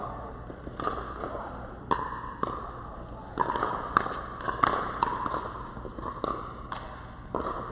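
Pickleball rally: paddles popping against the hollow plastic ball, about a dozen sharp, irregular hits, with the echo of a large indoor court hall.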